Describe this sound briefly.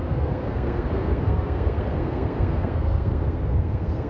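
Jet fighter's engine running at full power on the takeoff roll with the afterburner lit: a steady, heavy rumble.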